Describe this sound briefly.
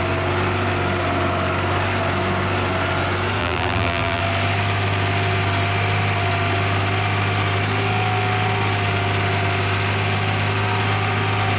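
A New Holland tractor's engine running steadily while it pulls a tine cultivator through tilled soil.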